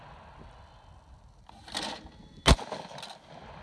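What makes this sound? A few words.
shotgun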